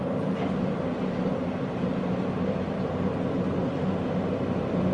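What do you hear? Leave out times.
Steady drone of heavy diesel construction machinery: an earth drill rig boring a foundation pile hole, with an excavator running nearby. It is a constant engine hum with a few steady low tones.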